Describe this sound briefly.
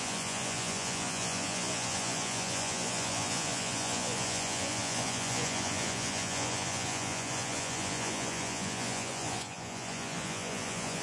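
Steady rushing noise of a tea colour sorter running in production.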